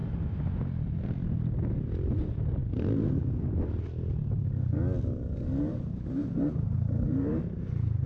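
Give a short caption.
Dirt bike engine running under load on an off-road course, the revs rising and falling repeatedly.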